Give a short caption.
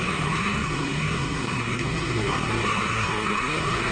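ATV engine running, heard from on board as the quad rides through a muddy, water-filled track, its revs rising and falling as the throttle changes.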